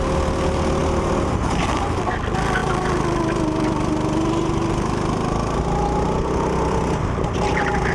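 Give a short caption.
Go-kart engine running hard, heard from the driver's seat.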